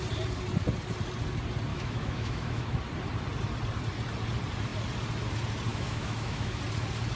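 Engines and tyres of full-size pickup trucks (a Chevrolet Silverado, then a Ford F-150) rolling slowly past close by in a line of traffic: a steady low engine hum.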